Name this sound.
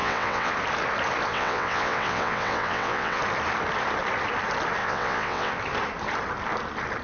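audience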